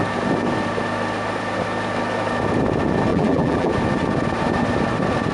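A motor drones steadily with a constant hum, under wind rumbling on the microphone that grows rougher and louder about three seconds in.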